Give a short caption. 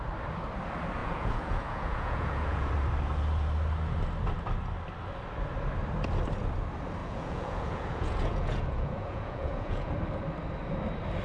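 City street traffic with a steady low rumble of wind on the microphone.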